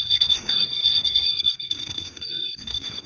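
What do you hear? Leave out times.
Ultrasonic cutter on a cookie cutting machine giving a steady, piercing high-pitched whine over the machine's running noise.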